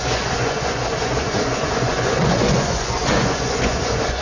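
Electric bakery dough sheeter running with a steady low rumble as biscuit dough is fed between its steel and plastic rollers. A couple of sharp knocks come partway through.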